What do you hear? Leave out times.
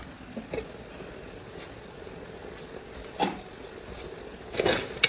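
A spatula stirring and scraping pieces of meat around a metal pot.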